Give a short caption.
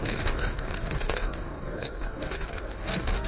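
Car driving, heard from inside the cabin: steady engine and tyre noise with a low rumble and a faint tone slowly rising in pitch. Spells of light rattling and clicking come and go several times.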